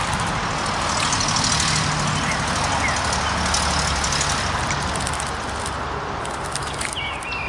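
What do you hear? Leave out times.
Steady road-traffic noise from passing cars.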